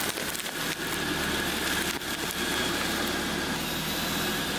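Mercedes car's engine running close to the ground as the car creeps onto a paper-and-cardboard piñata, with a steady crackling throughout.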